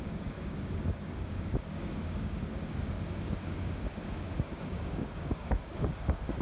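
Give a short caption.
Wind buffeting the microphone over the low rumble of a four-wheel-drive truck driving along beach sand.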